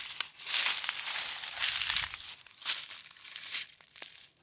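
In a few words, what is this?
footsteps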